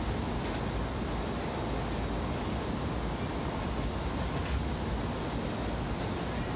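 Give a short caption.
Tōkaidō Shinkansen bullet train running into the station platform and slowing, a steady rumble of the train with a thin high whine that drifts slowly down in pitch as it brakes.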